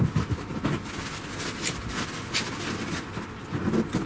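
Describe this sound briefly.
Irregular light clicks, taps and rustles of hands handling a TV's metal backlight tray and small parts on a workbench.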